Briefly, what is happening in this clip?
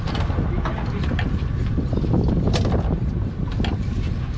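Steady low rumble of a boat at sea, with wind on the microphone and scattered sharp clicks and knocks.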